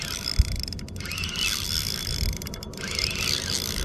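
Fishing reel being cranked while a hooked bass is fought in, a rough hissing mechanical noise with a few dull knocks.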